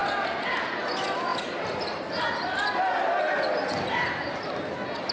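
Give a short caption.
Basketball game in a gymnasium: a ball dribbling on the hardwood court amid steady crowd chatter and shouts.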